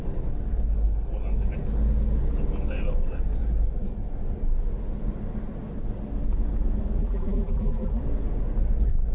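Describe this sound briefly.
Tractor-trailer's diesel engine running as the truck drives, with steady road noise, heard from inside the cab.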